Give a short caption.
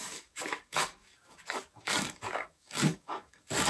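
A fresh bamboo shoot being husked by hand: a knife slits through the tough outer husk in a string of short cuts.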